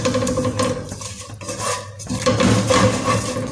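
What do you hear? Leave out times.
A few sharp clicks of a spoon knocking against a small bowl as crushed green chillies are tipped out.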